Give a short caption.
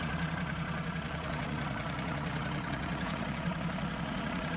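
John Deere 750 compact tractor's three-cylinder diesel engine idling steadily, with a few brief knocks.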